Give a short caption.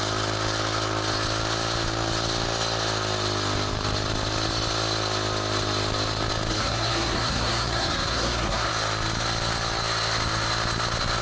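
An engine running steadily at a fairly constant speed.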